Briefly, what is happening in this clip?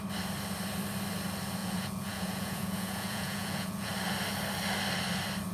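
Airbrush spraying white base coat, a steady hiss of air and paint over a constant low hum.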